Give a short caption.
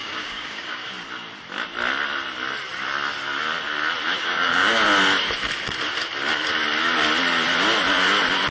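Motocross bike engine heard from the rider's helmet during a race, repeatedly revving up hard and dropping off as the throttle opens and closes, over a constant rush of wind and track noise.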